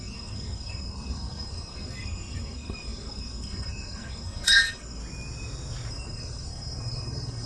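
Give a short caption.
Countryside insects buzzing steadily at a high pitch.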